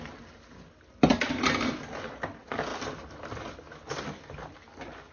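Dishes clattering in a stainless-steel kitchen sink as they are handwashed and set down heavily: one loud knock about a second in, then a run of smaller knocks and clinks.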